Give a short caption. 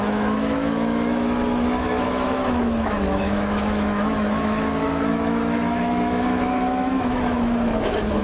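Toyota Corolla GT's 1.6-litre four-cylinder rally engine, heard from inside the cabin, driven hard through the gears. Its pitch climbs and drops sharply at each upshift, with a couple of deeper drops as the driver lifts off and gets back on the throttle.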